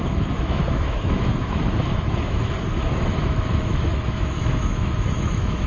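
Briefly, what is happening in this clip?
Wind rushing over the microphone of a moving rider's camera, with steady low road rumble.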